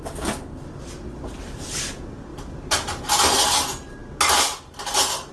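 Spoon and dishes clattering and scraping on a kitchen counter: a few light clinks, then three or four louder rattling scrapes in the second half.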